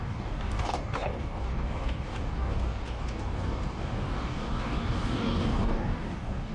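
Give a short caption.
Steady wind rush on the microphone of a bike-mounted camera while riding.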